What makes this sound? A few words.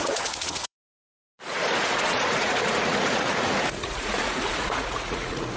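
water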